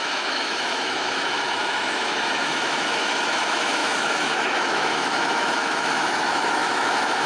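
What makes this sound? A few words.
truck engine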